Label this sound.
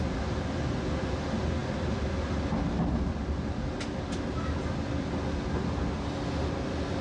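train horn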